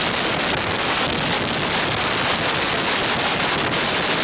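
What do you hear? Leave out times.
Motorcycle ridden at highway speed: loud, steady wind rush buffeting the microphone, with the engine and road noise blended underneath.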